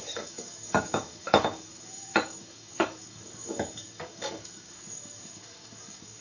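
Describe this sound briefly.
A spoon knocks and clinks against a non-stick kadai as batter is ladled into hot oil.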